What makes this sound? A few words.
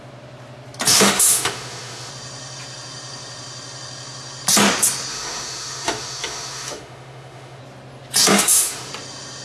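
filling machine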